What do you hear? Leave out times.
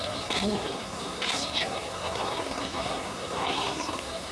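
Background birdsong: many quick chirps and trills, with a few short sharp clicks and a faint steady low hum beneath.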